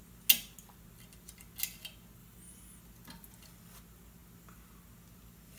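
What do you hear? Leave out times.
Small metallic clicks and clinks as a metal pick works the wire C-clips off the transmission cooler line fittings of a Chevy Tahoe's trans cooler.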